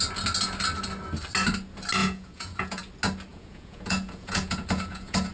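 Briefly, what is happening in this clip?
Screwdriver backing out a long Phillips screw from a shower valve's brass trim plate: a run of small irregular metallic clicks and scrapes.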